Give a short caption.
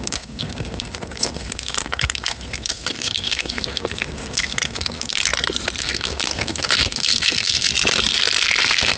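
Thin printed plastic film wrapper being peeled and torn off a plastic toy egg.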